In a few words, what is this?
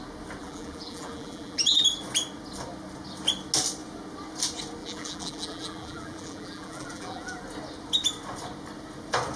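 finch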